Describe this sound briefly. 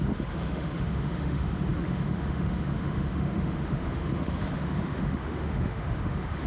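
Wind buffeting the microphone over the steady low drone of a motorbike engine, recorded from a moving motorbike, with occasional brief gusts.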